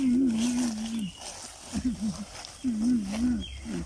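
A man's voice making drawn-out, wavering wordless groaning calls: one long call near the start, then shorter bending ones and another long one in the second half. Faint rustling in dry leaves and grass lies underneath.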